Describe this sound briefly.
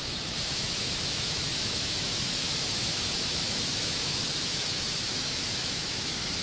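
Falcon 9 first stage climbing just after liftoff, its nine Merlin 1D engines at full thrust.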